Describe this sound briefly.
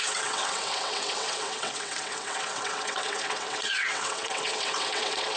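Beaten eggs sizzling faintly in hot oil in a metal wok, with a metal spatula scraping and tapping against the pan as they are stir-fried into dry scrambled egg.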